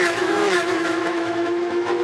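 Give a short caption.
Porsche 911 GT3 Cup race car's flat-six engine running hard at a steady pitch, dipping slightly a couple of times.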